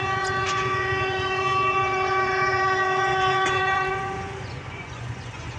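Diesel locomotive horn sounding one long, steady blast of several tones together, heard at a distance, cutting off about four and a half seconds in. A low rumble runs underneath.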